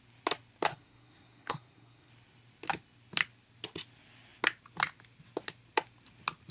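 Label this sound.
slime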